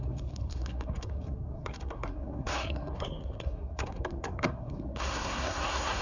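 Scattered small metallic clicks and taps as screws and a mounting bracket are worked at a metal junction box. About five seconds in, a cordless drill runs steadily for a little over a second, driving a screw.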